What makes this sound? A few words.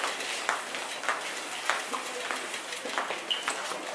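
footsteps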